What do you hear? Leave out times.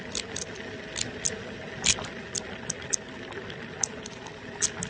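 NIU KQi2 electric kick scooter riding on an asphalt path: a steady hub-motor whine over tyre-on-road rumble.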